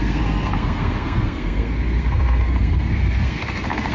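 Wind buffeting the microphone: an uneven low rumble that swells a little past the middle, over faint outdoor street noise.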